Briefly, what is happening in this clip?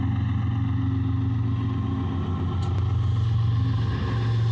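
Lead GE ES44C4 diesel locomotive of a BNSF freight train, with more GE units behind it, running under power as it approaches.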